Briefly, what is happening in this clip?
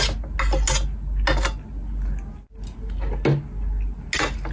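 Metal spoon and fork clinking and scraping against a ceramic plate and a glass bowl as a meal is eaten and the dishes are stacked: scattered sharp clinks over a low steady hum.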